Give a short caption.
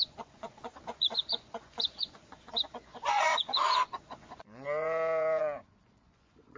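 A series of farm animal and bird calls: quick repeated calls and fast chirping.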